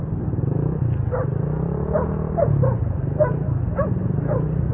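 A dog barking over and over, about ten short barks each falling in pitch, over a steady low hum.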